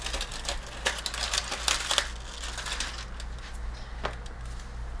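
Aluminium foil crinkling and crackling as it is peeled back off a baking tray of ribs and crumpled aside, busiest in the first couple of seconds, then a few scattered crackles.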